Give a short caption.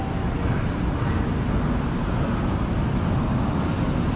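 MBTA Green Line Type 7 and Type 8 light-rail cars moving through an underground station. The cars give a steady, loud rumble.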